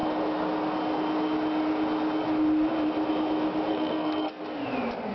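Vacuum cleaner motor running steadily with a whine, blowing air through a home-made air tunnel. About four seconds in it is switched off, and the whine falls in pitch as the motor spins down.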